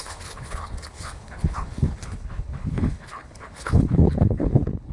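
Two dogs, a Belgian Malinois and an Australian Kelpie, playing and running close by, with short dog whines. From about four seconds in, louder low thumping and scuffling right at the microphone as the kelpie comes up close.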